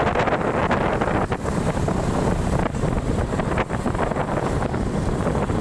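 Wind buffeting the microphone of a moving motorcycle: a loud, steady rumble.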